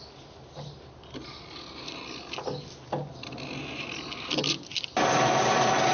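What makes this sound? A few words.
lathe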